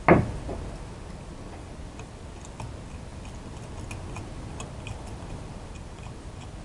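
Workbench near silence broken by a single sharp knock, like a tool or small object set down, about a third of a second in. After it come faint, scattered light clicks of a small metal hand tool working at a circuit board.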